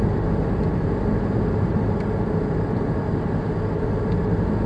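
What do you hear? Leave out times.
Steady engine and road noise of a moving car, heard from inside the cabin through a dashboard camera's microphone.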